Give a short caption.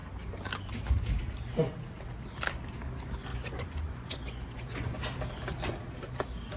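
Scattered light clicks and knocks from a large dog's paws on a wire-mesh kennel gate as it stands up against it waiting for food.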